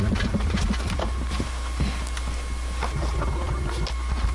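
Light irregular taps and knocks of hands working modelling clay and pressing it around a small wooden mold box on a wooden workbench, a few sharper clicks among them, over a steady low hum.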